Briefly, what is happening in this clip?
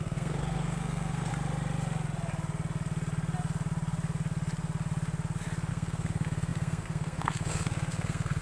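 Small motor scooter engine running.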